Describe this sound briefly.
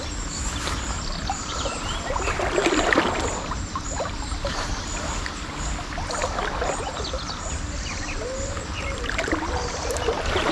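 River water running steadily, with birds chirping here and there.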